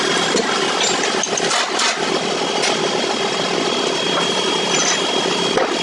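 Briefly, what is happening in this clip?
Steady motor hum from workshop machinery, with scattered clicks and knocks of a car tyre being levered onto an alloy rim on a Coats tyre changer.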